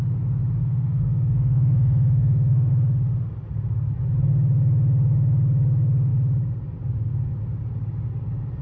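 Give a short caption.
Cabin drone of a Ford Mustang GT's 5.0 V8 on its stock exhaust, mixed with tyre and road noise, while cruising at highway speed.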